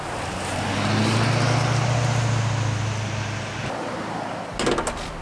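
A motor vehicle driving past: engine hum and road noise that swell to a peak and fade away over about three seconds. A few sharp clicks follow near the end.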